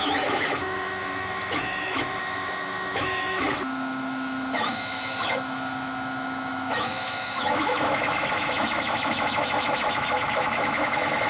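LulzBot TAZ 3D printer running a print: its stepper motors whine in steady tones that jump to a new pitch every second or so as the print head changes direction and speed. For the last few seconds the whine turns into a rougher, rapidly pulsing buzz.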